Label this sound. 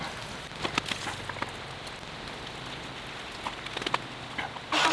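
PEX expander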